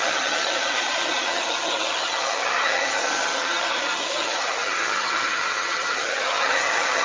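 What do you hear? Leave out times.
Handheld hair dryer running on high with the cool setting: a steady rush of air with a thin, high whine.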